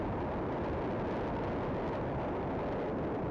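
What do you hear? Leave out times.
Steady rush of wind and road noise on a camera riding on a moving motorcycle, an even, unbroken sound with no distinct engine note.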